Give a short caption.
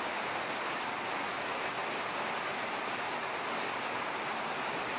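Rainwater from a metal downspout pouring into the screened inlet of a full holding tank, a steady splashing rush of water. The tank is full and running over.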